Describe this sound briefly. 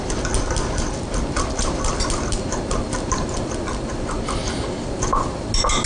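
A small metal utensil stirring a dry spice-and-sugar rub in a small glass bowl: faint scattered clinks.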